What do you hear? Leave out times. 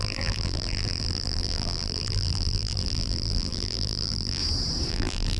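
Steady high-pitched trilling of crickets, with low rumble and scattered clicks from a fishing rod, line and lure being handled close by.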